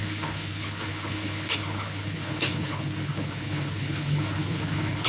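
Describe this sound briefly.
Food sizzling in a pan as it is stirred, with scattered sharp clicks and knocks of the utensil against the pan over a steady low hum.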